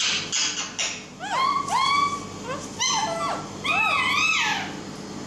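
Young Indian ringneck parakeets calling: a few harsh squawks, then a run of high, arching calls that rise and fall in pitch.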